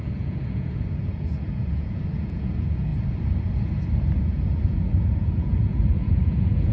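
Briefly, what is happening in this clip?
Airbus A321 cabin noise from a seat over the wing.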